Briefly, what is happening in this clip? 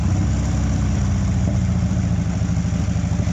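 Ural sidecar motorcycle's flat-twin engine, fitted with Keihin 40 CVK carburettors, revving up and down repeatedly as it rides across snow.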